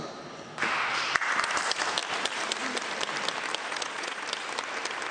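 Audience applauding, starting suddenly about a second in and continuing steadily.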